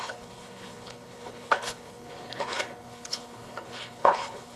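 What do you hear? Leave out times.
Small kitchen knife slicing black olives into thin rings on a wooden cutting board.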